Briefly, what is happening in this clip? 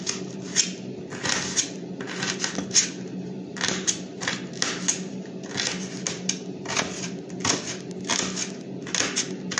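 Small kitchen knife chopping leafy greens against a plate.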